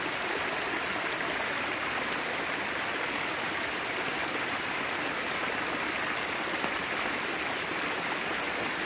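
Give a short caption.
Small mountain creek, running high after rain, rushing and splashing over a sloping rock ledge: a steady, unbroken sound of flowing water.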